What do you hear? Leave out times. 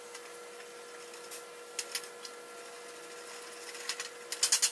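Workshop sounds of hand-tool work on a vine trimmer.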